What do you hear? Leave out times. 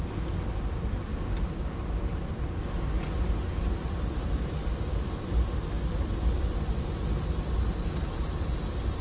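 Steady low rushing roar of river water discharging below a dam, unbroken, with no distinct events.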